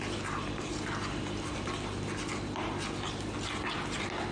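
Steel spoon stirring a wet spice paste with sesame seeds in a glass bowl: soft scraping, with a few light clinks of the spoon on the glass in the second half.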